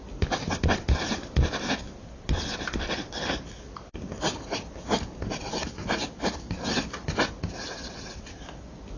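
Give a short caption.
Ballpoint pen scratching across paper in quick drawing strokes, coming in runs with brief pauses between them.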